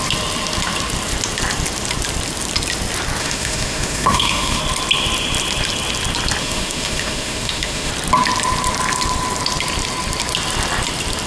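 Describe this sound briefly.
Cave ambience: water dripping, with a faint scatter of small drip ticks throughout.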